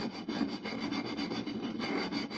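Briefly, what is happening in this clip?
Fingers scratching and tapping fast on a round wooden plate: a dense, unbroken rasping dotted with many quick taps.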